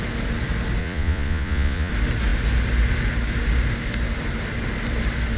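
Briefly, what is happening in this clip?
Yamaha snowmobile running at speed along a snowy trail, its engine and track noise mixed with heavy wind buffeting on the microphone.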